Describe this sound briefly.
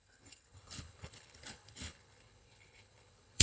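Utility knife blade cutting through a small shark's tough, leathery skin: short scratchy strokes.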